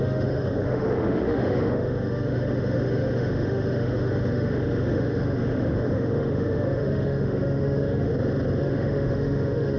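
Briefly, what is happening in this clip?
ATV engine running at a steady speed while riding, with no revving or pauses.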